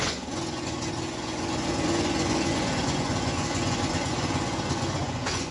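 Platinum 7.5 hp single-cylinder diesel engine running with a fast, even knocking beat, getting a little louder in the middle and easing off near the end.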